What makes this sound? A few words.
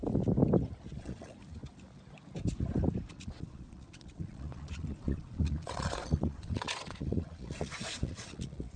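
putty knife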